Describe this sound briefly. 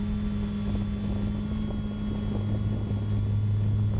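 Motor and propellers of a radio-controlled model aircraft carrying the camera, droning steadily at one pitch, heard from on board.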